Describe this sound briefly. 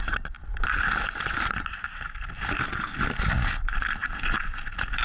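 Dry grass and brush scraping and rustling against a GoPro housing strapped to a Weimaraner as it runs through cover, with irregular knocks and bumps on the camera. The noise comes in loud stretches with a few brief lulls.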